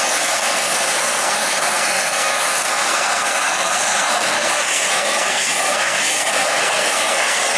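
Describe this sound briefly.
Gas torch flame hissing steadily on the welded joint of a band saw blade, heating the thick weld to temper it after butt welding.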